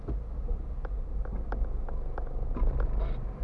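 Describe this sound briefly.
Car interior noise picked up by a windscreen dashcam while driving slowly in traffic: a steady low rumble from the engine and road.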